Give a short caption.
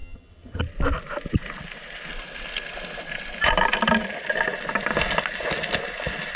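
Underwater ambience on a reef at night, heard through the camera.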